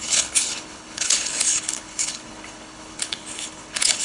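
Pages of a small paper user-manual booklet being turned by hand: a few brief paper rustles and flicks, the sharpest about a second in and another near the end.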